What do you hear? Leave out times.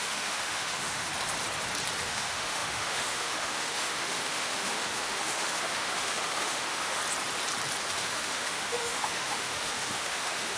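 Heavy rain falling steadily, an even hiss of drops on surfaces.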